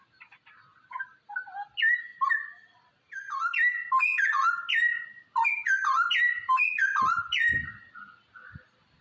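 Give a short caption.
Straw-headed bulbul (cucak rowo) singing.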